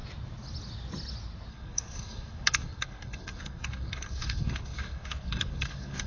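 A run of quick, irregular small clicks and rattles from hand tools and parts being worked at the engine's ignition coils, several a second through the middle of the stretch, over a steady low rumble.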